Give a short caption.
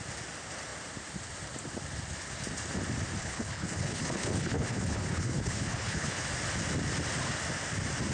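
Heavy rain pouring in a gusting windstorm, with strong wind gusts buffeting the microphone in low rumbles.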